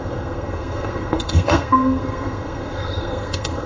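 A few quick computer mouse clicks about a second in, the last one loudest, followed by a brief faint tone and two small clicks near the end, over faint room hiss.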